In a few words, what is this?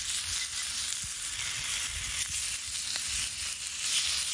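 frying meat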